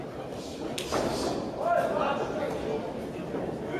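Voices calling out in an echoing sports hall, with a single sharp smack about a second in.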